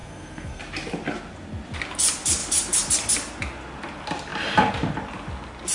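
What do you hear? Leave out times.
Trigger spray bottle squirting cleaner onto a countertop: a quick run of about seven short hissing sprays.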